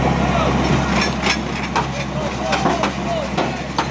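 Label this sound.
motor grader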